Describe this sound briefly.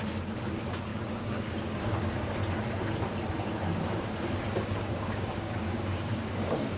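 Chicken deep-frying in a vat of hot oil: a steady sizzling hiss with a few scattered pops, over a low steady hum.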